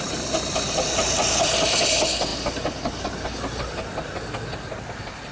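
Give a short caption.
15-inch-gauge miniature steam locomotive hissing steam loudly.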